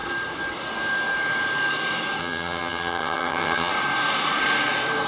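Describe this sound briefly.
Boeing 737 MAX 8's twin CFM LEAP-1B jet engines running at taxi power as the airliner turns on the runway, a steady jet whine with a high tone over a broad rush.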